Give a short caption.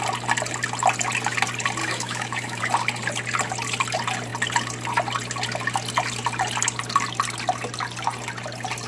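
A small paludarium waterfall trickling and splashing steadily into the pool below, over a steady low hum.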